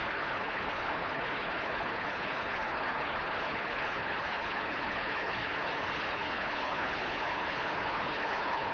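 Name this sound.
model airplane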